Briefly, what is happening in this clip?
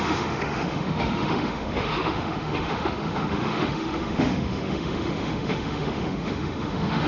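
Freight train of steel hopper wagons rolling past at close range: steady noise of steel wheels on the rails.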